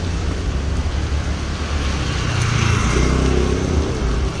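Motor vehicle engines running close by, with cars passing on the road. A steady low rumble throughout, and an engine sound rising in pitch about three seconds in.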